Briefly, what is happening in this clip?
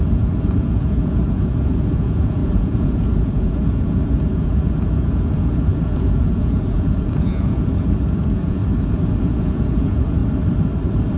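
Jet airliner cabin noise on approach with flaps extended: a loud, steady low rumble of engines and airflow, with faint steady whining tones over it.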